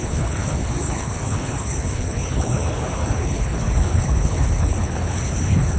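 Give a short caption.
Crickets and other night insects trilling steadily in a high, even chorus, over a low rumble on the microphone.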